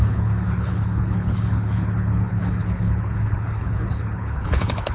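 Steady low hum with a haze of noise, then a quick flurry of wingbeats about four and a half seconds in as a cock ring-necked pheasant takes off.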